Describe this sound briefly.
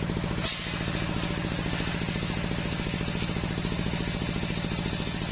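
Large belt-driven table circular saw ripping a teak log: a bright, high cutting hiss over the steady pulsing drone of the drive engine. The cutting sound swells and fades several times as the log is pushed through and fed back for the next pass.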